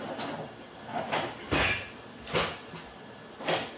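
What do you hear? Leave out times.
Kitchen cabinet doors and drawers opening and shutting, with items knocking and clattering as they are moved about in search of an ingredient. About nine separate knocks come at irregular intervals, with short quiet gaps between them.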